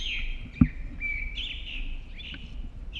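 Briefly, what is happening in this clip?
Several small birds chirping and singing in overlapping, busy calls.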